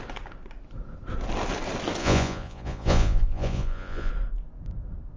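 Plastic zip-top bag crinkling as hands rummage through a bagful of loose mechanical keyboard switches, with small clicks of plastic switches knocking together and one sharper click about two and a half seconds in. The handling quietens near the end.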